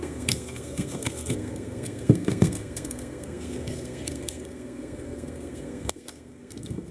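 Handling noise from cleaning an electric fan motor: a cloth rubbing the rotor shaft and bearing housing, with scattered small metal clicks and knocks. Two sharper knocks come about two and a half seconds in.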